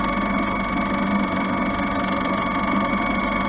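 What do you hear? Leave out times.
Homemade brushless kayak motor, driving a trolling-motor propeller through an RC crawler gearbox, running at a steady speed on a 2S battery: a steady whine over the rush of water.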